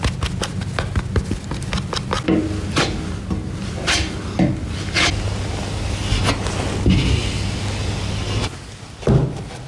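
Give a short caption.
Scattered light scrapes and taps from body filler and hardener being worked on a metal spreader.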